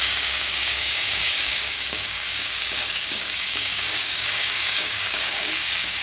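Butter sizzling in a kadhai as broccoli and sliced garlic are stirred through it with a wooden spatula: a steady frying hiss with a few light knocks of the spatula against the pan.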